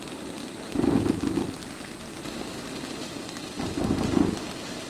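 Dominator July's Surprise firework in its fountain stage, spraying sparks with a steady hiss. The spray swells louder twice, about a second in and about four seconds in.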